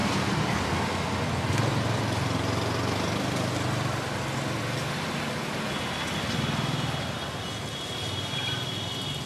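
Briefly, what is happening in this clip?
Road traffic running past.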